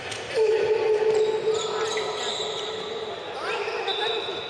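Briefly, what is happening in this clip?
A handball bouncing and hitting the court in a large, echoing sports hall, amid shouting voices.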